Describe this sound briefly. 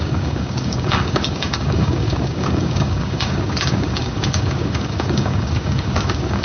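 Wood fire crackling.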